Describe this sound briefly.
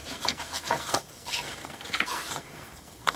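Paperback picture book being opened and its pages turned and pressed flat: several soft paper rustles, rubs and light taps.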